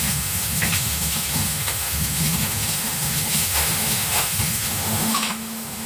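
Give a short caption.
Kitchen tap running into a sink while a lotus root is washed and rubbed under the stream.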